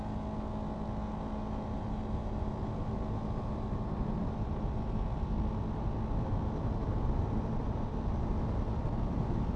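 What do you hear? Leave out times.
Polaris Sportsman 570 ATV's single-cylinder engine running hard under acceleration, heard from the rider's seat, over a steady rush of wind and tyre noise.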